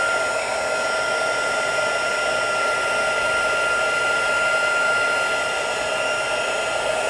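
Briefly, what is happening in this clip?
Stampin' Up! embossing heat tool running, a steady blowing with a high fan whine, as it melts embossing powder on card stock.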